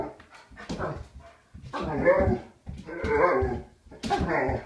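German Shepherd barking repeatedly: five drawn-out barks about a second apart. The dog is stirred up by lynx outside.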